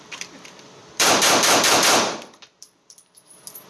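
Taurus G3C 9mm compact pistol firing five rapid shots, about a fifth of a second apart, in an indoor range.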